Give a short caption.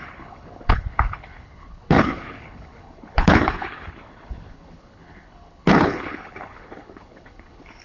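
Fireworks going off.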